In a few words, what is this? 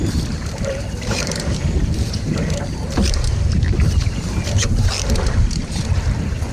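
canoe paddle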